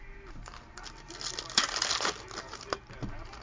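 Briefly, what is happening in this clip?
A foil trading-card pack (2019-20 Panini Prizm basketball) being torn open and crinkled by hand, in two bursts of tearing and crackling.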